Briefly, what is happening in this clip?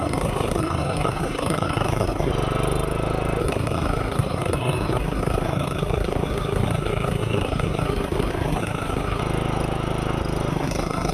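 The 220 cc engine of a walk-behind power weeder (mini tiller) runs steadily under load while its rotary tines churn through weedy soil.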